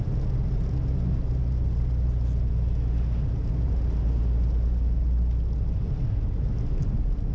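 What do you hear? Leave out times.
Volkswagen Golf GTI Mk6's turbocharged four-cylinder engine and road noise heard inside the cabin while driving.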